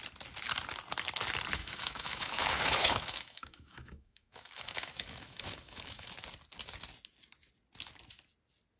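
A small plastic bag crinkling as it is opened and handled, loud and continuous for about four seconds, then quieter scattered rustles and small clicks.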